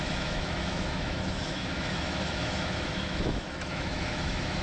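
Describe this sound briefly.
LeeBoy 8515B asphalt paver's diesel engine running steadily, its note shifting a few times.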